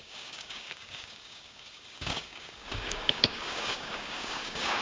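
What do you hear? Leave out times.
Tent fabric rustling as it is shaken out and pitched.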